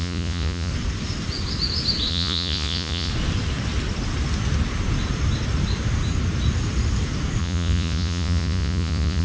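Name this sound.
bird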